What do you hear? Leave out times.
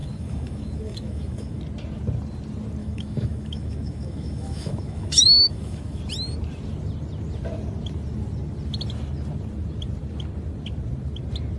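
Caged goldfinches (saira) calling: scattered short chirps and a few louder downswept tweets.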